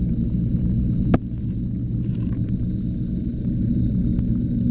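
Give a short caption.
Steady low rumble inside an aquarium, heard underwater.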